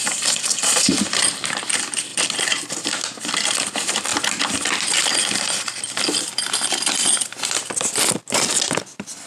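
Crinkling and rustling of a plastic packet handled by hand, with many small irregular clicks, stopping about eight and a half seconds in.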